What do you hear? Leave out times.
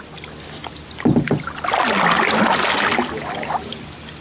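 Kayak paddling.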